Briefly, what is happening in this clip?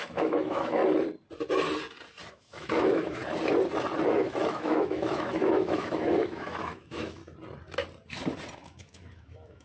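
Electric kitchen mixer grinder running, grinding peanuts and other dry ingredients.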